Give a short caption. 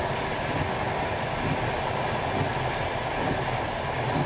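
Passenger train running along the track: a steady rumble and hiss of wheels on rails, with a few light clicks scattered through it.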